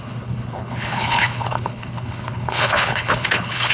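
Picture book page being turned: a soft paper rustle about a second in, then a quick run of crackles and flaps near the end as the page comes over.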